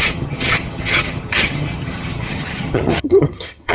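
Salt being added to a pot of water in a run of short strokes, about two a second, with a pause in the middle.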